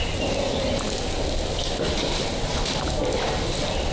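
Batter sizzling steadily in a hot takoyaki pan, with a few sharp clicks as the bamboo skewer knocks against the pan.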